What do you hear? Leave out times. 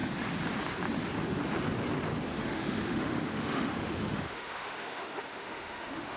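Wind rushing over the microphone of a camera carried by a moving skier, mixed with the hiss of skis sliding on packed snow.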